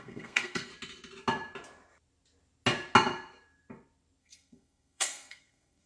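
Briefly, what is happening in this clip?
Stainless steel stand-mixer bowl and flat beater clanking and scraping as they are taken off the mixer.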